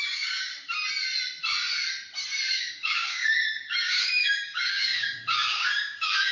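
Puppies whining, a continuous string of short, high-pitched cries about two a second.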